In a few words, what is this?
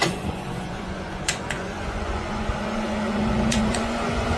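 handheld fan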